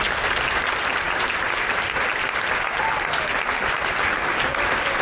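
Audience applauding: dense clapping that breaks out suddenly and carries on at an even level.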